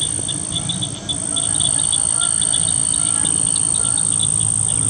Sound effects > Animals
Wetland - Evening Pond at Hawk's Point Golf Course; Includes American Green Tree Frog, American Bullfrog, and Various Birds
Evening at Hawk's Point Golf Course at the pond where the calls of American green tree frog, American bullfrog, Canada goose, red-winged blackbird, and northern mockingbird are heard.
tree-frog, red-winged-blackbird